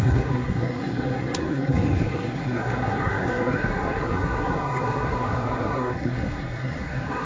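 A car horn sounds in one long blast of about three seconds, then starts again near the end, over the low rumble of a car driving at highway speed, heard from inside the car.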